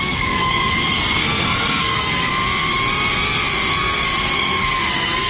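Drone's electric motors and propellers whining steadily, the pitch rising a little about half a second in and then sagging slightly. Heard from the onboard camera, with a dense low rumble of noise underneath.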